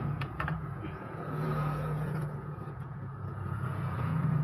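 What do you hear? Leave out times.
A motor engine running steadily with a low hum that swells and fades.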